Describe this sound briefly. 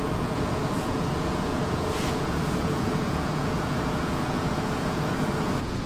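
Restaurant kitchen ambience: a steady mechanical hum like an exhaust fan, with scattered sharp clinks of dishes and utensils.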